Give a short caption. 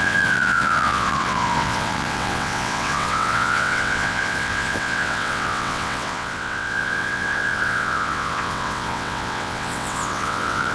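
Steady rush of a burn in spate and rain.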